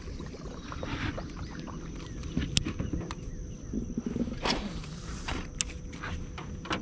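Handling noise from a spinning rod and reel and a small boat: scattered light taps and knocks, with two sharp clicks about three and six seconds in and a brief hiss a little before five seconds, over a faint steady high whine.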